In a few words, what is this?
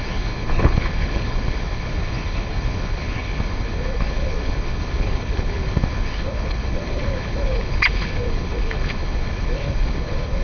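woodpecker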